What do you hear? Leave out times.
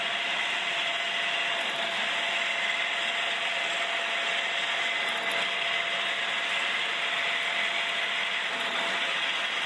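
A 1996 Davenport extended-bed multi-spindle automatic screw machine running: a loud, steady machine noise with a constant whine through it.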